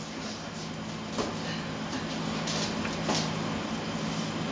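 A steady low hum, with a few knocks about one and a half and three and a half seconds in and brief rustles, as a person moves about on a stage in the dark.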